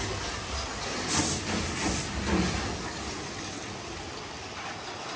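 Big Thunder Mountain Railroad mine-train roller coaster running on its track, a steady rumble and rattle of the cars, with a burst of hiss about a second in. It grows quieter in the second half.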